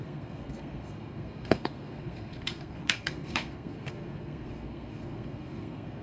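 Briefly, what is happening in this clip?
Small sharp clicks and taps of a soldering iron and hand tools against a circuit board over a steady low hum.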